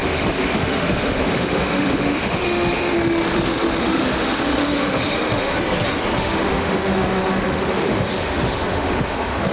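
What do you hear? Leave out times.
Two coupled South Western Railway Class 458 electric multiple units running slowly along the platform, a steady noise of wheels on rail and running gear with faint whining tones above it.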